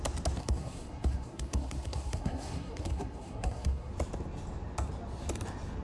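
Typing on a computer keyboard: uneven keystroke clicks, a few a second, with short pauses between bursts.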